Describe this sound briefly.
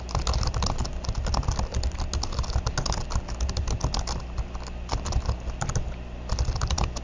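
Fast, continuous typing on a well-worn 2007 MacBook Pro laptop keyboard: a dense run of light key clicks.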